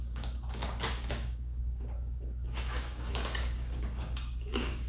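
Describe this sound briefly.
Close-up mouth sounds of a hard candy being sucked: small irregular clicks and wet smacks in spurts as the candy moves against the teeth.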